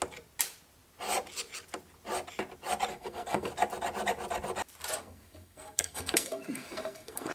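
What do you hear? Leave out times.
Handling noise from fitting a metal storage-compartment door frame into its opening: irregular knocks, clicks and scraping of metal against metal as it is pushed into place and adjusted.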